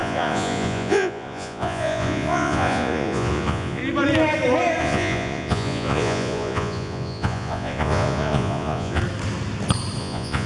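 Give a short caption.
A basketball bouncing on a gym court floor in short repeated knocks, under steady, indistinct voices of players talking throughout.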